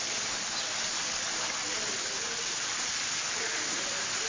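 Steady rush of running water in a rock-edged garden pond, with faint voices talking in the background.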